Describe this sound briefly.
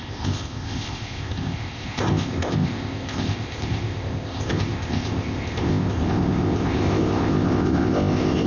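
VL80k electric locomotive hauling a freight train of open coal wagons.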